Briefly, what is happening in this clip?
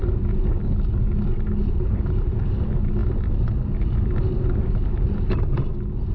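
Steady road noise of a bicycle ride through city streets: low rumble with a steady hum and a few sharp clicks or rattles.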